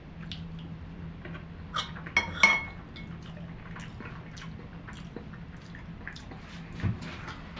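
Metal spoon scraping and clicking against a plate of buckwheat, with a cluster of louder clinks about two and a half seconds in, one of them ringing briefly. Small wet chewing sounds come in between.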